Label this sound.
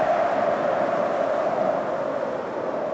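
drone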